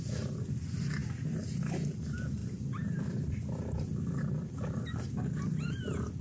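Newborn kittens making several short, high mews while nursing, over a steady low purr from the mother cat. There is one soft bump about three and a half seconds in.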